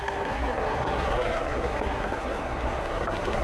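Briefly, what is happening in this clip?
Inside a vehicle driving on a gravel road with the passenger window wide open: a steady low rumble of tyres and wind noise, with scattered sharp ticks and knocks from the road.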